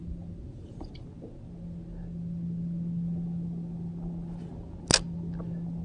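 Steady low hum of a bass boat's electric trolling motor over a low rumble, with a few faint ticks and one sharp click a little after five seconds in.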